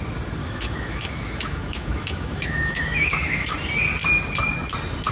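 Repeated short, sharp scrapes of a striker on a fire-starting rod, throwing sparks to light a fire. They come about two to three times a second and quicken in the second half.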